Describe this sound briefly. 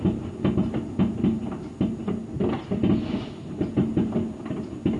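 Many distant fireworks and firecrackers going off across a city: a continuous crackle of overlapping bangs.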